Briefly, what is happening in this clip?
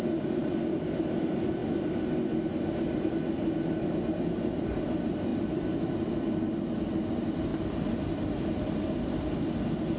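Boeing 737-700's CFM56-7 turbofan engines at full takeoff thrust during the takeoff run, heard from the cabin as a loud, steady roar.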